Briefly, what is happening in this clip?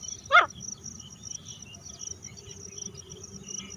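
Caged female grey francolin giving short, sharp single calls.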